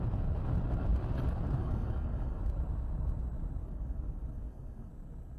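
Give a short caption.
Road and engine rumble inside a moving car, picked up by a dashcam.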